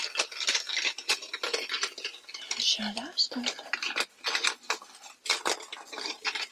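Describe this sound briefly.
Close-miked ASMR mouth sounds: a quick, irregular run of small clicks and crackles.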